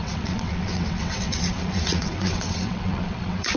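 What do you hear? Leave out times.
Cards and paper being handled.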